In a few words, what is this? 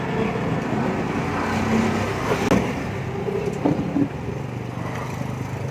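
vehicle engine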